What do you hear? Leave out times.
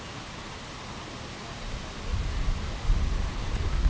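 Wind buffeting the microphone.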